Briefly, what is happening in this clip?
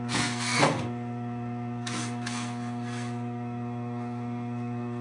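Cordless drill driving a paddle mixer through paint in a five-gallon bucket, its motor running at a steady pitch.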